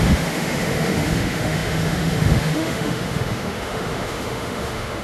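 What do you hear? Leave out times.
JCB 3DX backhoe loader's diesel engine running as the machine drives along a road.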